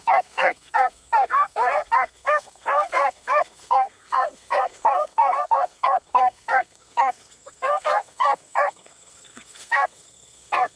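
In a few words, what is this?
beagle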